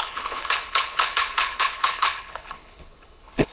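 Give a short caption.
Toy guns being handled: scattered sharp clicks and knocks.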